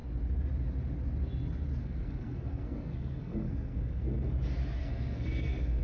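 Steady low rumble with no clear rhythm.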